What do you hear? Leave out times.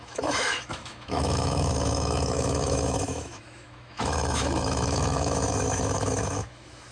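Pit bull making his Chewbacca-like growl with a toy in his mouth: a few short growls.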